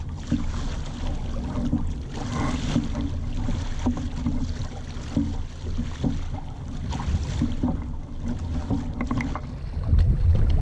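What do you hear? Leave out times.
Wind buffeting a microphone on a small sailing dinghy, with water washing along the hull as the boat sails.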